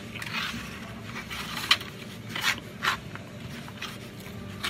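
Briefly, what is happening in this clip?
A fork scraping and clicking against a styrofoam takeout container as shredded salad is picked up. There are several short, sharp clicks.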